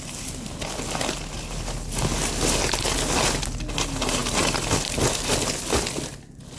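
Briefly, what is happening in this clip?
Dry crackling and rustling, many small clicks close together, as of dry material being crumpled or handled.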